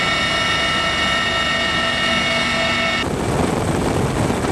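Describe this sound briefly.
Sikorsky CH-53E Super Stallion helicopter heard from inside its cabin in flight: a loud, steady rush of its three turbine engines and rotors, with steady high whines on top. The tone changes abruptly a few times.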